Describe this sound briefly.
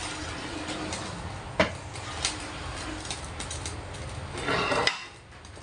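Kitchen sounds from a wok heating oil on a gas stove.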